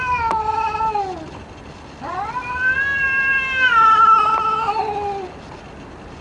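Domestic cat yowling in a fight standoff: two long, drawn-out threatening yowls, the second one longer, each sliding down in pitch as it ends.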